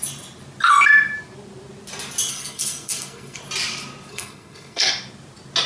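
African grey parrot in its wire cage: a short squawk about a second in, then a string of short scratchy and clicking sounds as it moves about the cage, with a sharper one about five seconds in.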